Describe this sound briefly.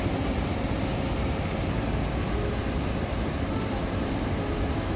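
Steady, loud rush of a ferry's propeller wash churning the water at the stern, mixed with a deep rumble from the ship's engines.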